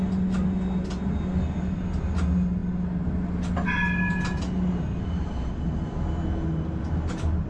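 Combino tram running along the rails, a steady low drone with a constant hum from the drive, broken by scattered clicks and knocks from the track. About three and a half seconds in, a brief ringing tone of several high pitches sounds for under a second.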